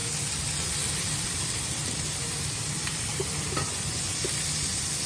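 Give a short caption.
Chopped bitter gourd, spinach and pumpkin hitting hot olive oil in a frying pan and sizzling.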